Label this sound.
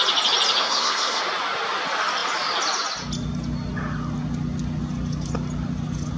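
birds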